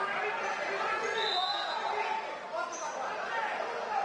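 Many overlapping voices talking and calling out, echoing in a large sports hall. Two brief high squeaks cut through, one about one and a half seconds in and another about three seconds in.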